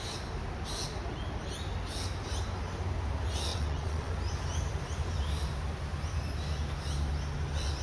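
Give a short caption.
Small birds chirping: short high calls, scattered irregularly, over a steady low rumble.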